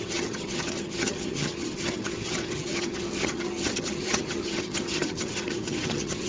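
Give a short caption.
2020 Topps Heritage baseball cards being thumbed through one at a time, each card slid off the stack with a soft papery flick, in a steady run, over a faint steady hum.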